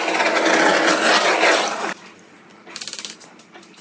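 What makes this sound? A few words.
power tool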